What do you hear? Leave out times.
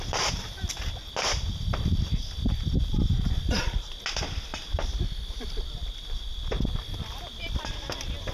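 Handgun shots fired in irregular strings of sharp cracks, some in quick pairs, through the whole stretch.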